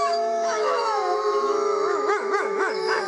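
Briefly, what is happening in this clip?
A wolf pack howling in chorus: several long howls overlap without a break, each sliding up and down in pitch.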